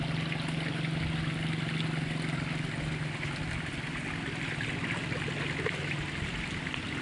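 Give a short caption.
Steady rush of water trickling in an irrigation channel.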